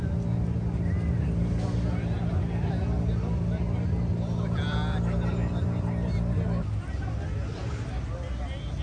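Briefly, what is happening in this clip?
Car engines revving hard: two rising-and-falling rev sweeps.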